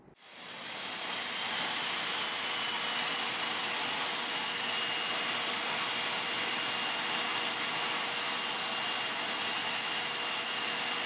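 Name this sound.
aircraft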